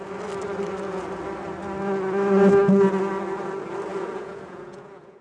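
A bee buzzing: a steady hum that grows louder to a peak about halfway through, then fades away near the end.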